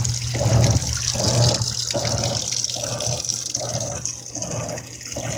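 Kenmore/Whirlpool top-load HE washer agitating in strokes, about one every three-quarters of a second, over a steady motor hum and water spraying in as the tub fills. It is agitating before the tub has filled, which the owner calls energy wasting.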